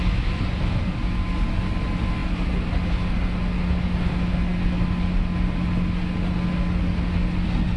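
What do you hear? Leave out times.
A JR West 103 series electric train under way, heard from inside a motor car (MoHa 103): a continuous rumble of wheels on rail with a steady hum and several held tones from the running gear.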